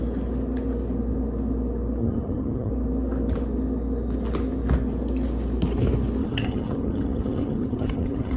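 Steady low hum with a few faint, scattered clicks and rustles as food and table items are handled, without eating.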